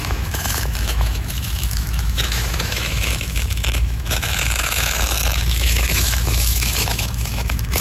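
Fingers touching and rubbing frost-covered leaves: a faint crackling and crinkling of the frozen leaves and their ice crystals, loudest about halfway through.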